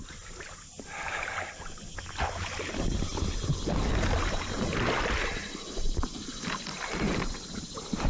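Double-bladed kayak paddle dipping and splashing beside a Sea Eagle 370 inflatable kayak, with water sloshing against the hull. The splashes come irregularly, loudest about halfway through.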